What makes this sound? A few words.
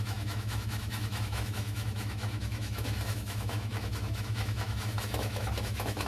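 shaving brush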